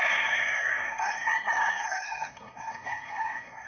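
A rooster crowing: one long call that falls slightly in pitch and ends about two and a half seconds in, followed by a few shorter, fainter calls.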